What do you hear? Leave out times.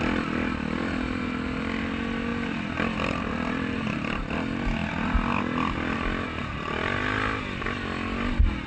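Honda XR 250 Tornado's single-cylinder four-stroke engine running as the dirt bike is ridden over a rough trail, its revs rising and falling, with the bike clattering over bumps.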